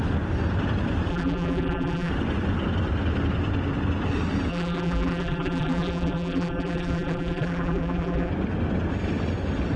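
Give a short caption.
Horn of a Romanian 060-DA diesel-electric locomotive sounding three blasts.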